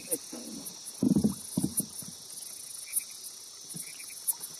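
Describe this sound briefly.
Night insect chorus.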